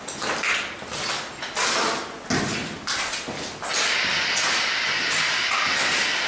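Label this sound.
radio static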